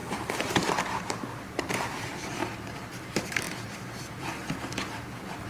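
A plastic packaging tray crinkling and crackling as it is handled, with scattered sharp clicks.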